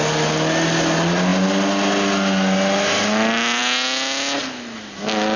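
Vintage Bugatti racing car's engine accelerating away from a standing start, its note rising steadily, then dropping briefly at a gear change about four and a half seconds in before pulling up again.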